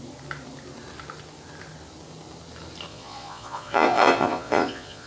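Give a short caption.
Metal kitchen utensils clinking against a cooking pot.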